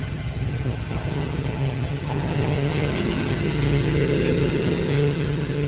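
A motor vehicle's engine passing, growing louder about one and a half seconds in and fading near the end, over a steady low hum.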